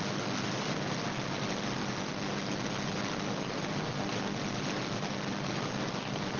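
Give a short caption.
Steady hiss with a low, even hum underneath and no other events: the background noise of the recording itself.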